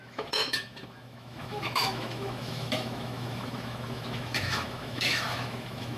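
Metal lid lifted off a wok with a couple of clanks about half a second in, then a spatula stirring chicken afritada in tomato sauce, knocking and scraping against the wok now and then.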